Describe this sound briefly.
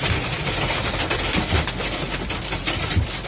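Hail and heavy rain hitting a car's roof and windshield, heard from inside the car: a dense, rapid patter of impacts.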